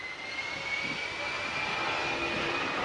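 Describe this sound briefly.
A Boeing 757-200's two Pratt & Whitney PW2037 turbofans spooling up to takeoff thrust.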